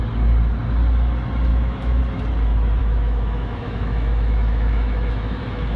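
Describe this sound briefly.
Wind buffeting the microphone in uneven gusts on the open deck of a moving passenger ferry, over the steady running of the ferry's engines with a held whining tone.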